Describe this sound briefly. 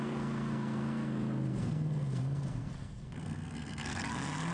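Off-road rock-crawler engine revving again and again, its pitch climbing and falling with each throttle blip as the vehicle claws up a steep dirt climb.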